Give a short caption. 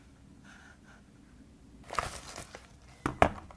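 Hands handling a mechanical keyboard's small accessories and packaging: soft rustling.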